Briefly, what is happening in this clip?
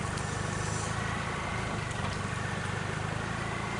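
Land Rover Defender engine running at low revs as the truck crawls up a rocky track, with a steady high whine that drifts slowly up and down in pitch.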